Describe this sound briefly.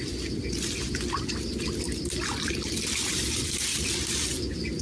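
Water splashing and sloshing in a shallow muddy stream as a person wades and works with his hands in it, with many irregular splashes and branches rustling.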